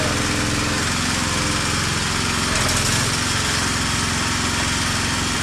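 A small engine running steadily at constant speed.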